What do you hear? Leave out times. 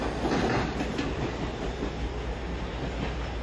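New York City subway train running through the station, its wheels clicking over the rail joints.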